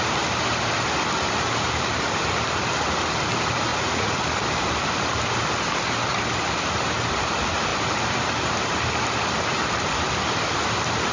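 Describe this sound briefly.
Heavy rain falling steadily, an even hiss with no thunder, and a single small tick late on.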